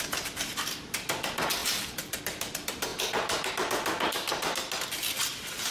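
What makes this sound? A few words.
tapping stick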